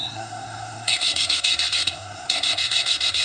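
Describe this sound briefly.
Samus 3000G electrofishing inverter firing its output into a bank of light bulbs as a test after repair.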